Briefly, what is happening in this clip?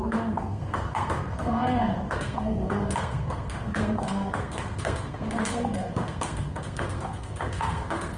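Table tennis ball being hit back and forth.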